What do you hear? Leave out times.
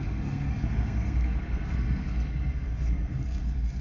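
Car engine idling, a steady low rumble heard from inside the parked car's cabin.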